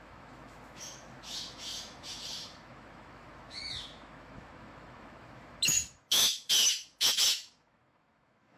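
Male black francolin calling: a run of high notes about half a second in, a single note near the middle, then a loud burst of about five notes about five and a half seconds in, over a steady background hiss.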